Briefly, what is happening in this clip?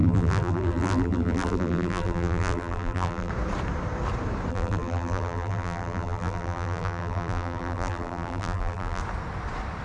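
Steady rumble of road traffic going by, swelling and fading as vehicles pass.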